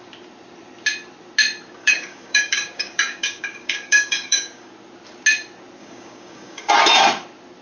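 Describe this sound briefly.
A metal spoon stirring chocolate syrup into a glass of milk, clinking against the glass in quick runs of ringing taps.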